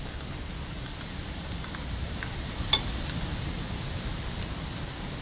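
Small clicks of a metal spoon against sea urchin shells as the urchins are scooped out, with one sharp clink a little over two and a half seconds in. A steady low rumble lies underneath.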